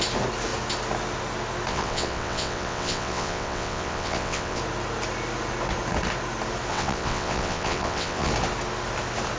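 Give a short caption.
Scattered creaks and squeaks of a 96-inch latex balloon rubbing and flexing under the weight of a person lying on it.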